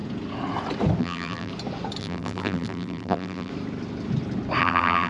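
Boat motor running steadily, with a short burst of hiss about four and a half seconds in.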